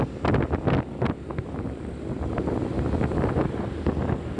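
Wind buffeting the microphone of a camera riding on a moving motorcycle: a loud, low rushing rumble, with several hard gusts in the first second and a half.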